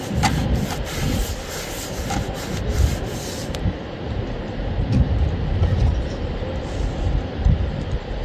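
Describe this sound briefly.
Scrubbing by hand in a plastic basin: a rough rubbing with many irregular clicks and knocks, and low thuds now and then.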